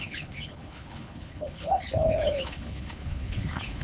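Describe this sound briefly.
Aviary birds giving short, scattered chirps, with wing flutters now and then.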